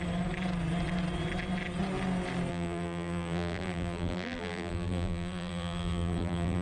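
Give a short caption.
DJI Phantom quadcopter's motors and propellers buzzing loudly, heard from the GoPro mounted on the drone itself. The pitch holds steady.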